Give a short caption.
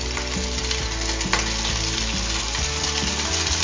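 Diced country ham (lardons) sizzling as it drops into hot olive oil in an enamelled cast-iron casserole: a steady frying hiss.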